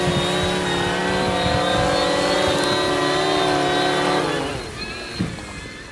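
AEE Condor fishing drone's propellers buzzing steadily in a hover as it comes down to a hand catch, then the motors wind down with falling pitch about four and a half seconds in, followed by a short knock.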